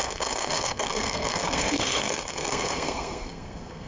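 Thin clear plastic wrapping crinkling as it is handled and peeled off a small plastic model railway buffer stop, with one sharper snap about two seconds in. The crinkling fades away near the end.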